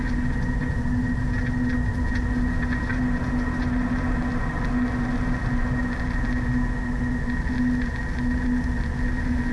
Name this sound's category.
Soundscapes > Nature